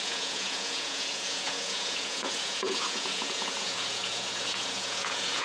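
Kitchen tap running in a steady hiss while hands squish and slap sliced raw chicken breast coated in sweet chili sauce in a plastic bowl, with a few sharper wet squelches, twice about two and a half to three seconds in and once near the end.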